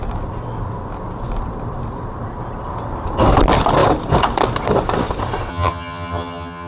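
Road and cabin noise of a car driving, heard from inside the car. About three and a half seconds in comes a burst of loud knocks and crunching lasting about a second and a half, as an orange Nissan GT-R cuts in right against the car's front corner: the sound of a side-swipe collision.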